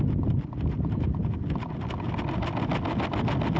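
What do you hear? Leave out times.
Fast, steady rattling clatter over a noisy rumble from the swinging weather balloon payload in flight, picked up through the camera's housing.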